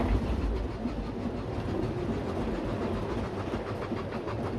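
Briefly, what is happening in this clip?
Bachmann North Pole Special model train running steadily around a loop of track, its wheels clicking over the rails.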